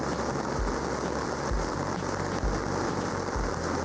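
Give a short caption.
Heavy rain falling steadily on grass, trees and gravel: a dense, even hiss with no let-up.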